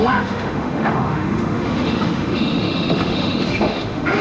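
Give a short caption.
Indistinct voices from the series' soundtrack over a steady hiss.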